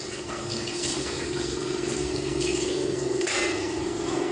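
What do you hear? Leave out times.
Water running steadily, as from a tap or pipe filling a vessel.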